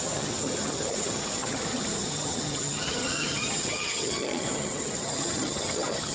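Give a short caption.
Amazon rainforest insects calling in a steady, high-pitched drone.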